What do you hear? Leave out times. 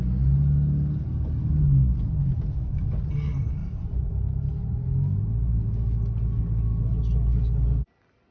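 Car engine and road noise heard from inside the cabin while driving on a winding hill road.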